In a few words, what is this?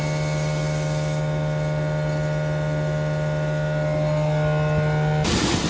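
grain dryer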